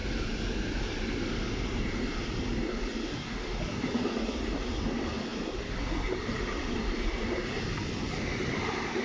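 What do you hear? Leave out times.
Intermodal container freight train, hauled by an E193 Vectron electric locomotive, passing through a station at speed.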